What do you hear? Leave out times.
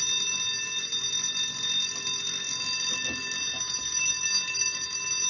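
A 24-volt DC vibrating fire alarm bell rings continuously after being set off from a manual pull station.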